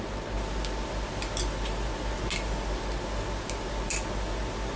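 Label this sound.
fly tying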